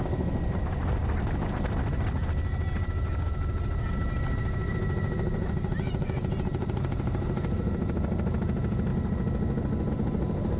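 Helicopter in flight, heard from the open-door cabin: a steady, loud rotor thrum with a fast pulsing beat, a steady high whine above it, and wind rushing past the open door.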